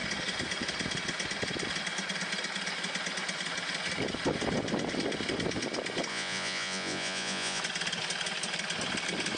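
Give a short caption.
Tohatsu 5 hp two-stroke outboard motor running steadily in a test barrel, its propeller churning the water to foam.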